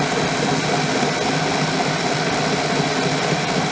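Cordless drill running steadily in reverse at slow speed, its screw-extractor drill bit boring into the head of a stripped screw.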